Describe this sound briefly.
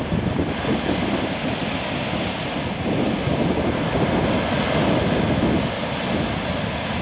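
Strong wind buffeting the microphone over rough surf breaking and washing up the beach.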